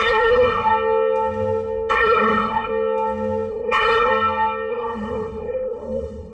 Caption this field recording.
Maletable (Orne), Église Notre Dame de la Salette, Le mécanisme + la Volée